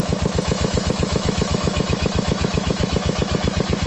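20 PK single-cylinder diesel engine running steadily with an even beat of about ten firing knocks a second as it belt-drives a 6-inch Kawamoto irrigation pump. The water gushing and splashing from the pump's outlet pipe makes a steady rushing under the engine beat.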